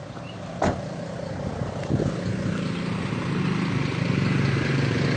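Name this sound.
car door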